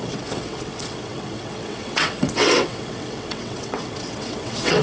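Knife work trimming a beef roast on a tray: a sharp click about two seconds in, a short scraping rustle just after, and another sharp click near the end.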